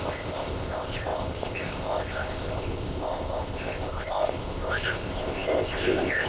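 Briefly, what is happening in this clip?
Bushveld ambience.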